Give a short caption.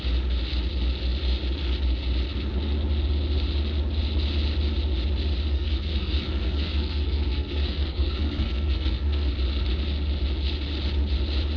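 Steady low rumble of a flatbed tow truck driving at freeway speed, with wind buffeting the microphone and road noise over it.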